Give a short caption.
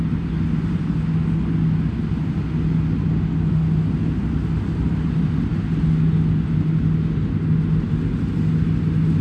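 Rice combine harvester's diesel engine running steadily while it cuts and threshes, a constant low hum over machinery noise, growing slowly louder as it comes closer.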